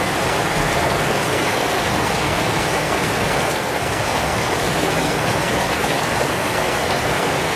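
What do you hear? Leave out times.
Heavy rain falling steadily on the wet leaves and blossoms of a pomegranate tree, an even wash of drops on foliage with no break in strength.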